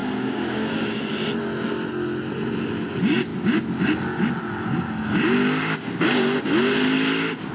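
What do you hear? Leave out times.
Supercharged 540 cubic-inch big-block V8 on alcohol with a 14-71 blower, revving hard again and again as the mud truck drives through the bog.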